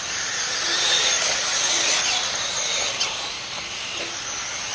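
1/8-scale electric RC buggies racing on dirt: their motors whine, rising and falling, over a steady hiss of tyres on the track, with one sharp knock about three seconds in.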